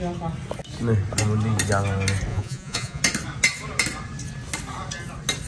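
Utensil knocking and scraping in a cooking pot as food is stirred, with several sharp clinks about three to five seconds in.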